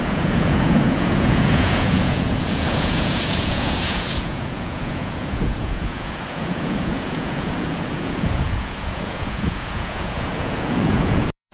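Storm-driven surf breaking on rocks and washing over a concrete slipway, a continuous rush that swells and eases with each wave, with wind on the microphone. The sound drops out for an instant near the end.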